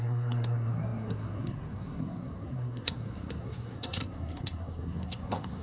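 Scattered light metallic clicks of a wrench and screwdriver working the lock nut and adjusting screw on a rocker arm of a Honda 1.7 VTEC engine, the lock nut being loosened to reset intake valve clearance. A steady low hum runs underneath.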